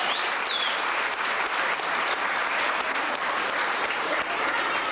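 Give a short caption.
Audience applauding steadily in a hall as a dance performance ends.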